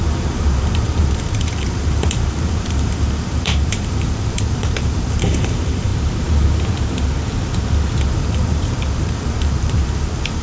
The stove in the fishing hut, White Sea, Russia - The stove in the fishing hut
The stove in the fishing hut.
Звук печи в рыбацкой избе, на улице шторм.